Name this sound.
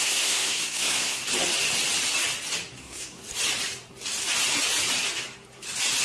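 hiss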